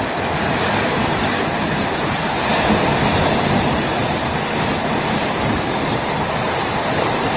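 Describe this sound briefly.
Small waves of a calm sea washing in.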